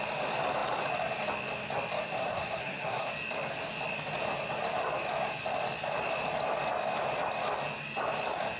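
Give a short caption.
Electric hand mixer running steadily with a whine and a rattly churn, its beaters working an egg into the cake batter in a glass bowl.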